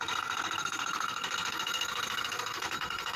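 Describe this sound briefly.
GAYK post-ramming machine driving a steel crash-barrier post into the ground. Its engine is running.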